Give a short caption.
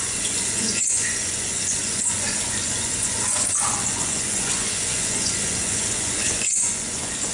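Steady trickle of running water with irregular sharp drips, over a faint low hum.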